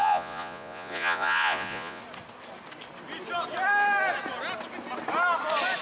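Voices shouting across an outdoor football pitch during play: short shouted calls near the start and about a second in, a longer drawn-out call around three and a half seconds in, and more shouting near the end. Faint knocks in between.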